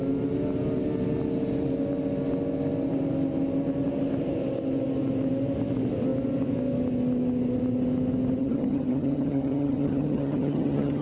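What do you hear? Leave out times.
Sport motorcycle engine running at a steady highway speed, its pitch drifting slowly up and down, over constant wind noise.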